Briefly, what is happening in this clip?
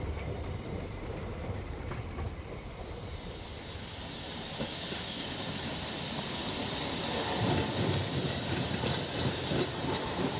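Narrow-gauge steam locomotive Palmerston and its carriages running past. Wheels click over the rail joints.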